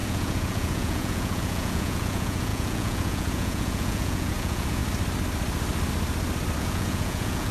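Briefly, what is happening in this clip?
Oilfield drilling-mud solids-control equipment running: a loud, steady din of machinery and flowing mud with a constant low hum.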